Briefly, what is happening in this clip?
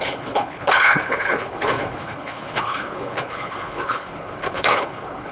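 Kitchenware clattering: a series of sharp clinks and knocks as dishes and utensils are moved about in a low kitchen cupboard and a plastic bowl is taken out and set on the counter.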